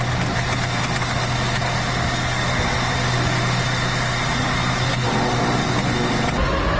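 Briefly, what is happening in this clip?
A four-wheel drive's engine running under load while an electric winch hauls it up a steep muddy bank.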